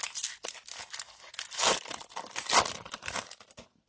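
A foil Pokémon booster pack wrapper being torn open and crinkled by hand, in a run of irregular crackling rips. The loudest come about two and about three seconds in, and the sound stops just before the end.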